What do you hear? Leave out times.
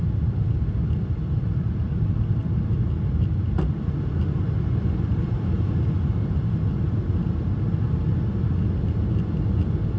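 Boeing 777-300ER's GE90 engines at takeoff thrust, heard from inside the cabin as a loud, steady deep rumble during the takeoff roll and initial climb.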